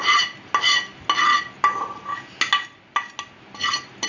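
A spoon scraping and knocking against a small pan, about a dozen quick ringing strokes, two or three a second, as the mustard-seed and curry-leaf tempering is scraped out of the pan onto yogurt.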